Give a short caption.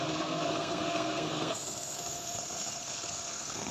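Homemade bench circular saw ripping a plank of rain tree (trembesi) wood.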